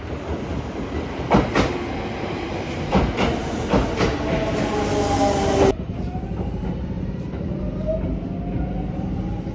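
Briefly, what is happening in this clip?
Kintetsu electric train running.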